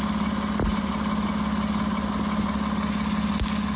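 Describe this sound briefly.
Fire engine's diesel engine running with a steady low drone, broken by a few sharp clicks.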